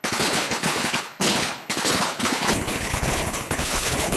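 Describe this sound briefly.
Rifle gunfire from several soldiers firing at once.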